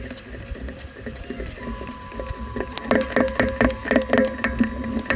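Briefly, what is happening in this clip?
Plastic keycaps being pulled off a Keychron K3 low-profile hot-swap mechanical keyboard, one after another.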